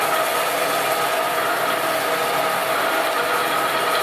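Enamelware vessel pressed against a spinning grinding stone: a steady grinding hiss with a constant whine.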